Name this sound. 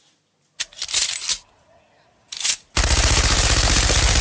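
machine gun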